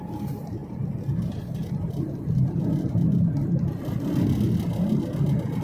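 Low, steady rumble of engine and tyre noise heard from inside a moving road vehicle.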